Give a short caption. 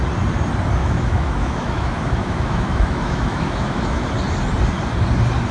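Steady low rumble of distant engines under faint outdoor background noise.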